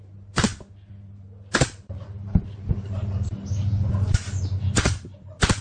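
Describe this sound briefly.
Pneumatic nail gun firing nails into pine wood: sharp single shots, about twenty, at irregular intervals and some in quick pairs, over a steady low hum.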